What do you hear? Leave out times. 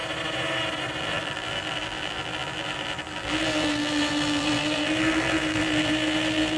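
Electric fuel pumps of an LS1-swapped airplane running with a steady whine, switched on before engine start.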